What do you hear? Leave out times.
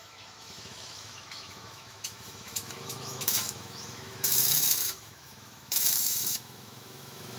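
Stick welding of rebar joints: several short bursts of crackling, sizzling arc as joints are tack-welded.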